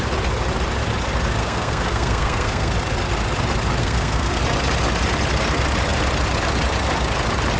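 Engine of a small vintage Farmall tractor running at low speed as it drives close past.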